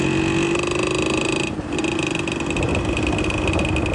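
Small motorcycle engine running under way, with a steady whine and a fast, even pulsing, and air rushing past. About one and a half seconds in it dips briefly, then carries on at a slightly lower pitch.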